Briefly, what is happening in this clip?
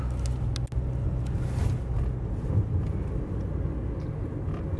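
Car engine and road noise heard from inside the cabin of a moving car: a steady low rumble.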